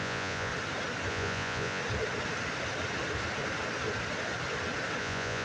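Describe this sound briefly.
Small waterfall pouring over a rock ledge into a pool: a steady, unbroken rush of falling water.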